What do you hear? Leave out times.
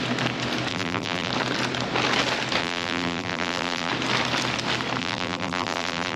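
Sandwich wrapping paper crinkling and rustling in the hands as a sandwich is folded up in it: a steady, dense crackle.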